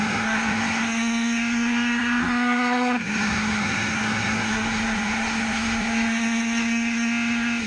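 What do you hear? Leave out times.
Formula 3 racing car's four-cylinder engine heard onboard at racing speed. It pulls hard through the gears with quick upshifts.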